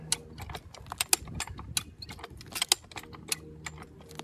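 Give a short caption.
High-lift farm jack being pumped by hand.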